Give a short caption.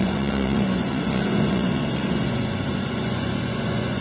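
Diesel engine of an overloaded light dump truck held under throttle as it crawls out of deep mud, with the excavator shoving it from behind also running.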